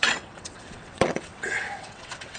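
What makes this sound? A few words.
metal clanking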